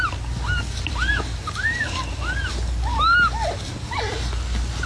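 Newborn kitten mewing: a run of short, thin, high squeaks that rise and fall, about two a second, the loudest a little past the middle.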